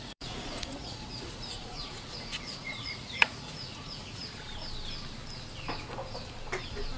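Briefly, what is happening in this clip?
Chickens clucking over a continuous run of quick, high chirping.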